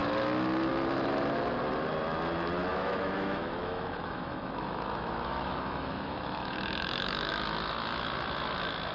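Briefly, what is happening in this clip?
Vintage two-stroke scooters, Lambrettas and Vespas, pulling away one after another, several engines running at once with their pitch rising repeatedly as each accelerates past.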